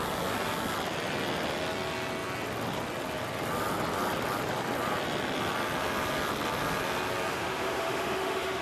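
Moped engines running on a ride, their pitch rising and falling again and again as they rev, over a steady rush of noise.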